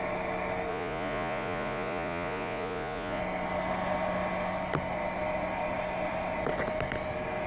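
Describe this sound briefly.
Heat gun blowing hot air steadily, shrinking heat-shrink tubing over a speed controller's circuit board.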